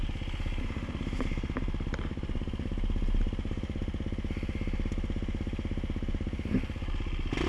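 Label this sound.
dirt bike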